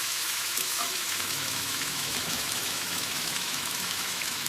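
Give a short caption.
Chicken drumsticks and minced garlic sizzling steadily in oil in a nonstick pan, with a few sharp clicks of a spatula against the pan.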